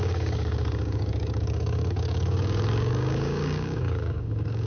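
2015 Harley-Davidson Iron 883's air-cooled Evolution V-twin running loud through newly fitted, unbaffled ShotGun exhaust pipes while the bike is ridden. The engine note dips briefly about four seconds in, then picks back up.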